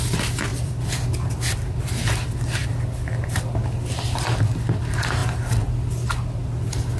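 Paper and chipboard pages of a handmade mini album being handled: soft rustles, slides and light taps as a recipe card is tucked in and pages are flipped, with one sharper tap about four seconds in. A faint steady low hum lies underneath.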